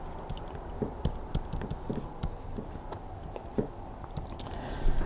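Light taps and scratches of a stylus writing on a pen tablet, as scattered short clicks over a low room hiss.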